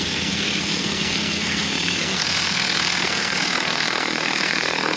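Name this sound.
aircraft engine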